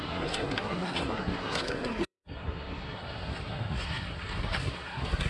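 Wind buffeting the microphone with a low rumble, with a few faint clicks over it. The sound drops out completely for a moment a little under halfway through, at an edit cut.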